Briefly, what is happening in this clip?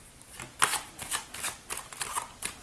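Tarot cards being shuffled and dealt by hand onto a wooden table: faint, scattered flicks and taps of the cards.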